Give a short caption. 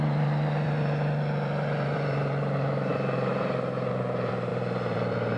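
John Deere farm tractor's diesel engine pulling hard under full load against a weight-transfer sled.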